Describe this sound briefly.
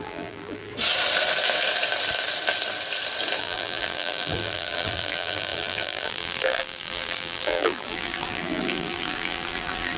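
Food frying in hot oil in an aluminium pot.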